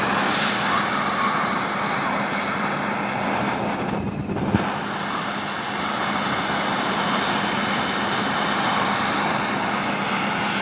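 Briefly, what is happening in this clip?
Gas torch flame burning steadily with an even rushing noise as it is played over lead in a steel pot, with a steady low hum underneath.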